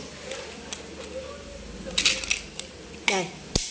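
Light clicks and clatter of a telescopic carbon sea-fishing rod's metal line guides and sections being handled. There is a quick cluster of clicks about two seconds in and one sharp click near the end.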